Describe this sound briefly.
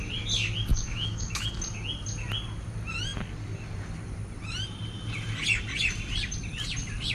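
Birds chirping: many short calls.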